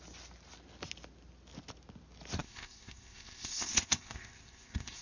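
Trading cards being slid into card sleeves and handled: faint, scattered rustling and light clicks, with a sharper crinkle about three and a half seconds in.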